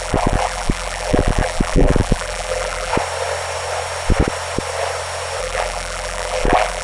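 Dull low thuds of feet landing and stepping on the floor, with brief rustles of clothing, at irregular intervals as a martial-arts form is performed, a cluster of them about one to two seconds in. A steady low hum runs underneath.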